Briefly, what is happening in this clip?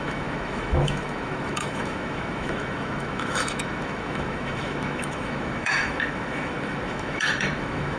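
Metal spoon clinking against a glass bowl several times while eating, over a steady faint hiss.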